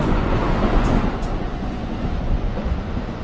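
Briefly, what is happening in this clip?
Street traffic around a station bus rotary, a steady low rumble of buses and cars.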